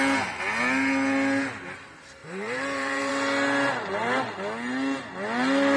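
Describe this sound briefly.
Snowmobile engines revving hard in deep snow.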